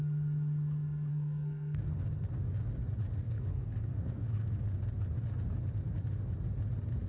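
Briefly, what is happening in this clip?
A jet airliner's engines heard from inside the cabin.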